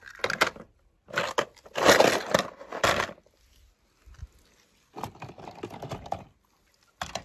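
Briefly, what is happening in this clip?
Hand-handling noise of toy cars among rocks: a run of irregular scrapes, rustles and sharp clicks, with short pauses between them.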